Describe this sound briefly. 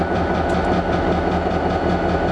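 Diesel locomotive rolling slowly past close by, its engine running with a steady low drone. A thin steady high tone sits above it, and there are occasional clicks from the wheels on the rails.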